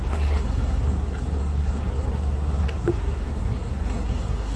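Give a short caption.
Shallow stream water running steadily.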